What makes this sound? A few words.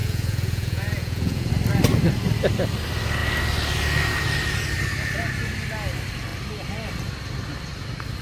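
engine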